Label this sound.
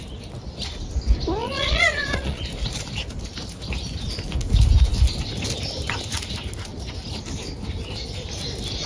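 cat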